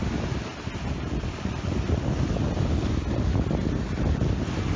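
Wind buffeting the microphone over the rushing hiss of water and spray along the hull of a sailing yacht moving under sail.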